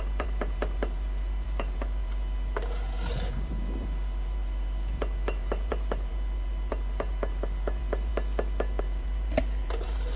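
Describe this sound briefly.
Light taps of a mason's trowel on brick, many in quick runs.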